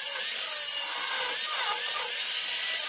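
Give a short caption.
Small hand-held disc grinder running continuously, grinding the steel floor pan of a 1966 Ford F100 for a patch panel. A steady high hiss with a whine that wavers in pitch as the disc bears on the metal.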